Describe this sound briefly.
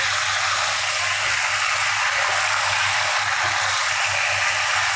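Chicken pieces sizzling steadily as they fry in hot ghee in a pan.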